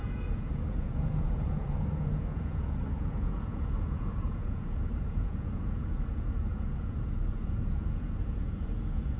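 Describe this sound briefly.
Steady low background rumble.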